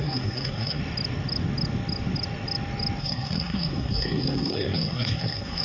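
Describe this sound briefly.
Insects chirping steadily in a fast, even pulsing rhythm.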